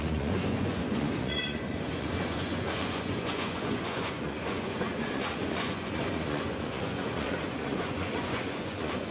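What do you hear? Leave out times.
Freight train of covered hoppers and tank cars rolling past, a steady rumble with the wheels clicking rhythmically over rail joints.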